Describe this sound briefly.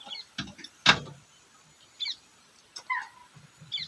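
Small birds chirping faintly in quiet forest, short scattered calls.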